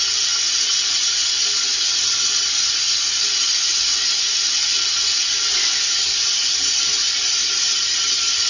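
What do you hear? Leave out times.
Water running steadily.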